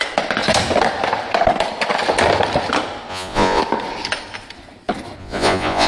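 Irregular metal clanking and knocking as brackets are worked loose on a John Deere 515 grain drill's press-wheel row, with one sharp strike a little under three and a half seconds in.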